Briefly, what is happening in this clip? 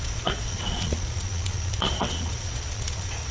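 Handling noise from a pile of raw bacon-wrapped chicken wings being gathered and carried in the hands: a few soft, wet taps and clicks.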